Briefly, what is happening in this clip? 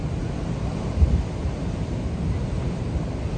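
Hurricane eyewall winds blowing with a steady rushing noise.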